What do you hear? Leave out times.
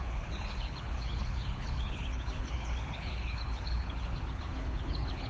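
Outdoor ambience: a steady low wind rumble with many short, scattered bird chirps and calls.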